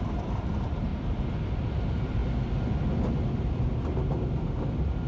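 Automatic car wash heard from inside the car's cabin: water spray and the cloth wash strips striking the body and glass make a loud, steady rumbling rush.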